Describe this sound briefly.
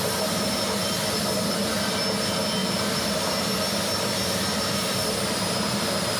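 Ginger washing and peeling machine running: a steady mechanical noise with a high whine over a lower hum, as ginger is washed and peeled inside its stainless-steel drum under running water.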